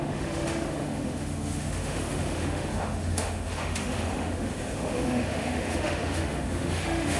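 Metalworking workshop noise: a steady low machine hum with irregular short metallic knocks and clanks over it.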